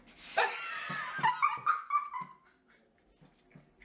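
Two women laughing hard, with high, squealing laughs for about the first two and a half seconds, dying down to faint, stifled giggles.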